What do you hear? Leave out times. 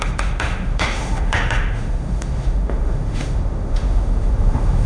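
Chalk writing on a blackboard.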